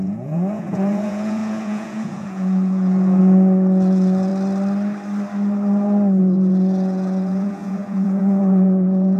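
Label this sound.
car engine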